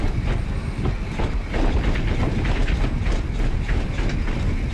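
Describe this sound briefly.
Bicycle riding down stone steps: a fast, uneven clatter of the tyres dropping onto each step and the bike rattling over them.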